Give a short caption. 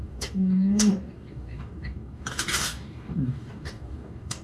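Metal cutlery clinking against ceramic plates during a meal: a string of separate light clinks.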